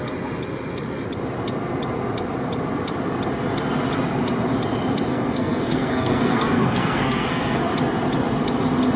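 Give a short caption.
Steady road noise from traffic on the highway, swelling a few times as vehicles pass, with a faint regular ticking over it.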